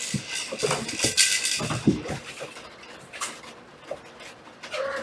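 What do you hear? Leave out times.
Kittens zooming and tumbling on a hardwood floor: a quick flurry of paw thumps and scrabbling.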